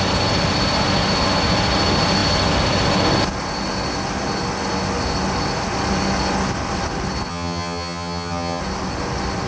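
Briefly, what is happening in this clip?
Steady machinery noise aboard a warship: a loud, even rushing hum with a faint high whine.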